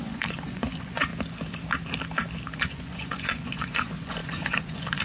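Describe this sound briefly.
Close-up chewing of a sticky orange Airheads taffy bar.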